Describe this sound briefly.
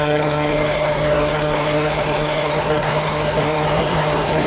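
Electric motor and propeller of a HobbyKing SkyEye FPV plane, heard loud from its onboard camera, droning at a steady cruise pitch with wind rush over the microphone. The pitch drops slightly late on.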